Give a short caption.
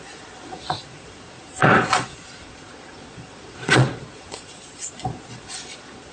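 Rulers being set down against the edge of a clay slab and its frame and pressed and slid along it: a few short knocks and scrapes with quiet between.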